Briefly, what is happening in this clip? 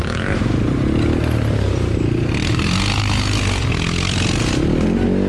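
ATV engine being ridden, revving up and down again and again as the throttle opens and closes, with bursts of rough scraping and rattling noise coming and going over it.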